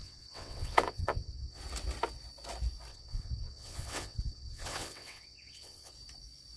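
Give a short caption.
Dry bamboo poles knocking and clattering at irregular moments as a bamboo fence is pulled apart and the poles are piled up, with rustling steps in grass.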